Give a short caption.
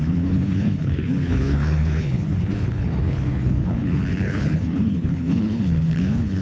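Several motocross bikes running around a dirt track. Their engine pitch rises and falls over and over as the riders accelerate, shift and ease off, with the engines overlapping.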